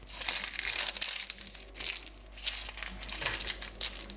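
Baking paper crinkling irregularly as hands roll it tight around a sausage-shaped filling and twist its ends.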